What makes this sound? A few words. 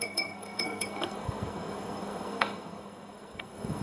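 spoon in glass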